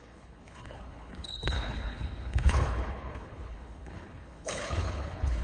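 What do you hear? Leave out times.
Badminton being played: sharp racket hits on the shuttlecock at an irregular rally pace, mixed with heavy thuds of footsteps and landings on the court floor.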